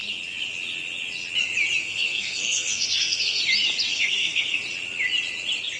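Birds chirping and singing in a busy chorus, over a steady high-pitched insect-like drone, as in a nature ambience track. The chirping grows louder about one and a half seconds in.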